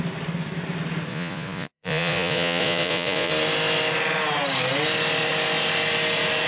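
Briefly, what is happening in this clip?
Worksite machine motor running at high speed.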